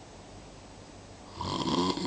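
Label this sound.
snoring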